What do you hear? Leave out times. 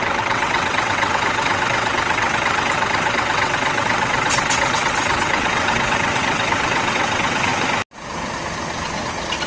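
Scania crane truck's diesel engine running steadily while the crane's stabilizer leg is set down.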